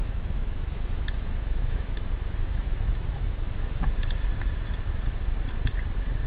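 Muffled underwater ambience: a steady low rumble of water, with a few faint scattered clicks.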